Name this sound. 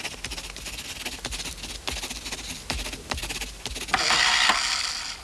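pencil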